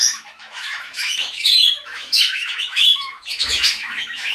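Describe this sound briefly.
Cockatiels and a Sierra parakeet preening: a dense, crackly rustle of beaks working through feathers and feathers being shaken out, with a few soft low thuds and some bird chirps.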